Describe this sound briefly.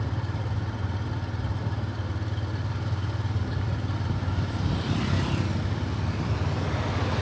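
Motorcycle running steadily on the move, with a low wind rumble on the microphone.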